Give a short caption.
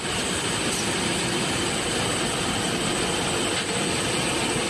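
Glass grinding and polishing machine running: a loud, steady mechanical noise with a high whine.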